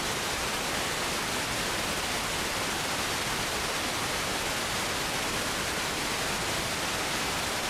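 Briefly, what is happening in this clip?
Loud, steady static hiss, like a television tuned to no channel, that starts abruptly and stays level: playback noise from a blank stretch of videotape.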